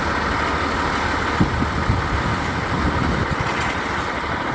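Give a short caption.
Vehicle engine idling with a steady rumble.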